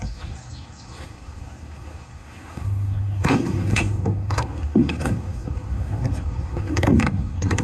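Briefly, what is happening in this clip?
Metal awning poles knocking and clattering against each other and the truck's tailgate as they are handled and packed into their bag.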